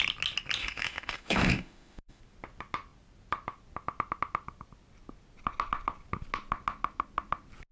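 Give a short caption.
Folded paper dragon puppet's jaws snapping and crinkling paper close to a microphone.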